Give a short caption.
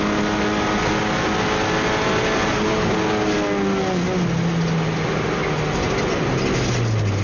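Kia pro_cee'd rally car's engine heard from inside the cabin, held steady at high revs flat out along a straight.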